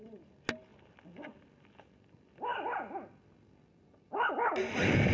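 A dog barks in two short runs of several barks, about two and a half and four and a half seconds in, after a single sharp click. Near the end a loud, steady whir starts abruptly: the rotors of a model aircraft spinning up.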